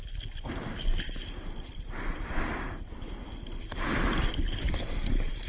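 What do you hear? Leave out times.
Seawater sloshing and splashing around a surfer, over a steady low rumble.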